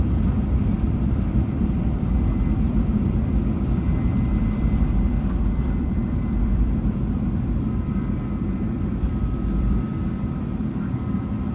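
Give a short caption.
Boeing 737-800 cabin noise: a loud, steady low rumble of the CFM56 jet engines and airflow.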